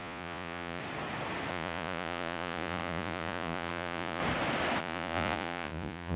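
Rushing, splashing river water at a ford, a steady hiss that slowly grows louder and then drops off sharply about five and a half seconds in.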